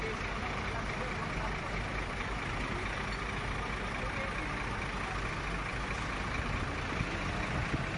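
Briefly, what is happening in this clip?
Heavy diesel engine running steadily under a crane lift.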